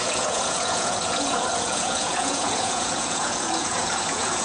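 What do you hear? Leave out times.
Drinkwell pet fountain's stream of water splashing into its bowl as a cat drinks from and paws at the falling water, with a few small sharp splashes.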